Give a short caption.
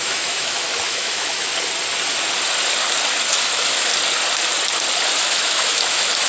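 Food sizzling steadily in a hot pan.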